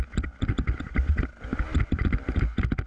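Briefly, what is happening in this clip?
Off-road motorcycle engine running and revving up and down while riding over a rocky trail, with constant rattling and knocks from the rough ground and wind rumble on the microphone.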